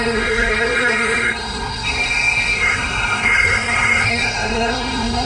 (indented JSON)
{
  "title": "Tempelhof, Berlin - bagpipe player practising",
  "date": "2013-08-11 16:00:00",
  "description": "3 bagpipe players practising on Tempelhofer Feld, surrounded by the noise of the nearby Autobahn.\n(Sony PCM D50, DPA4060)",
  "latitude": "52.47",
  "longitude": "13.40",
  "altitude": "50",
  "timezone": "Europe/Berlin"
}